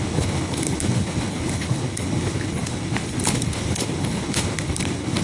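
Wood fire burning in a wood stove: faint crackling with scattered sharp pops over a low rumble, the two loudest pops about two-thirds of the way through.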